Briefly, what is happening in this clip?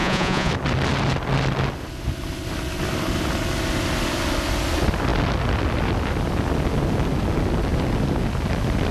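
Storm multirotor drone's motors and propellers running, heard through a GoPro mounted on the drone, with heavy wind noise buffeting the microphone.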